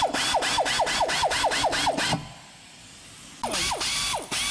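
Air ratchet hissing and rattling at about four to five clicks a second as it winds in the rear brake caliper bolts. It runs in two bursts, stopping a little past two seconds in and starting again about a second later.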